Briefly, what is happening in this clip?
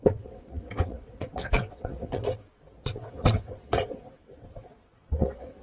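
Muffled underwater knocks and clicks picked up by a submerged camera, over a low rumble of water movement.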